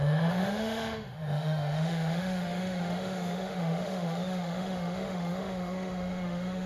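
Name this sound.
diesel pickup engine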